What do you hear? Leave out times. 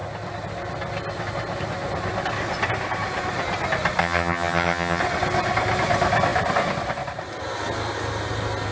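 Large crawler bulldozer's diesel engine running, with mechanical clatter.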